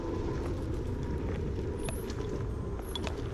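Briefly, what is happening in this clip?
Electric scooter ridden fast over a dirt trail: a steady rumble of tyres and wind with a faint motor whine, and many quick rattles and knocks as it goes over bumps.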